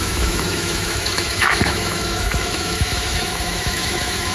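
Hyundai hatchback's engine running as it is driven slowly across a dirt lot, a faint steady hiss and low rumble, with one brief higher sound about one and a half seconds in.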